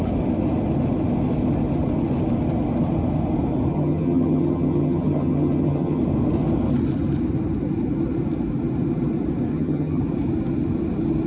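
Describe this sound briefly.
Boeing 737 jet engines and airflow heard inside the passenger cabin: a steady, loud rumble.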